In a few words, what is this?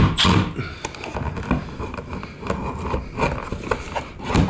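cordless driver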